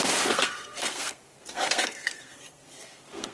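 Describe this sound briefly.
Cookware and gear handled in a pickup bed's storage drawers, with scattered knocks and clinks.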